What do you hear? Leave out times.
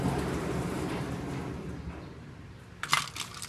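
Rustling and brushing as a felt bag is handled and set down on a cloth-covered table.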